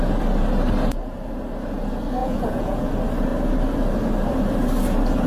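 Steady hum of a car's cabin, with its engine idling, and faint voices in the background. A sharp click comes about a second in, after which the hum is a little quieter.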